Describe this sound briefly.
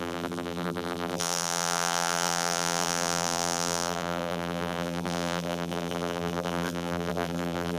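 Cabin sound of a Scania CN94UA OmniCity articulated bus.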